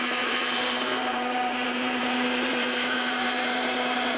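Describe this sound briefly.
Small electric motor and printed gear drive of a homemade PET-bottle filament maker running steadily, a constant hum over a whirr as it winds the strip.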